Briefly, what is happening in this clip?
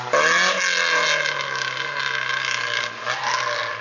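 Rally car engine revving hard through the gears, its note climbing and dropping with each shift and fading and swelling as it moves.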